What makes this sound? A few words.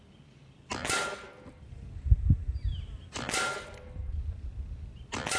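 air rifle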